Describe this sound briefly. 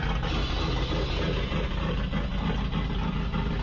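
A vehicle engine running steadily at low revs, mostly a low rumble, with no change in pitch.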